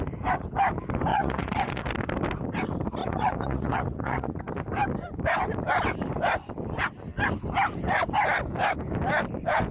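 Dog barking in a run of short, sharp yaps, coming faster and louder from about halfway through.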